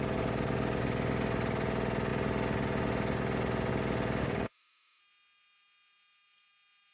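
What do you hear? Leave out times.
A 115-volt MCH3 low-consumption high-pressure air compressor running steadily while filling an air bottle toward 300 bar.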